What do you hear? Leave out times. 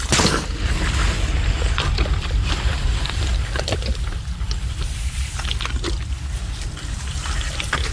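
Shallow muddy water sloshing and splashing as hands grab snakehead fish, drop them into a plastic bucket and feet wade through the flooded rice field.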